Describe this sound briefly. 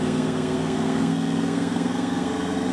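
Twin-turbo LS V8 with a BTR Stage 3 turbo cam, in a green Fox body Mustang, making a wide-open pull on a chassis dyno. It runs steadily.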